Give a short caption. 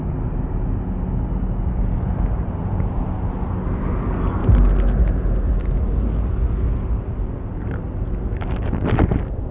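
A small body camera being handled as it starts recording.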